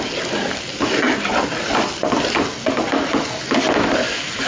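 Spice masala frying in hot oil in a pan, sizzling steadily, with a spatula stirring and scraping against the pan in irregular strokes.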